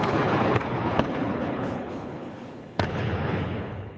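A thrown person landing on a dojo mat, a loud slap just after the start, followed by a few sharper knocks at intervals, over a hiss that fades out near the end.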